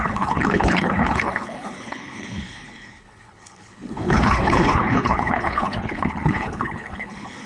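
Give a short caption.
Scuba diver breathing through a regulator underwater.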